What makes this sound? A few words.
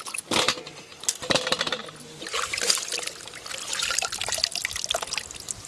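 water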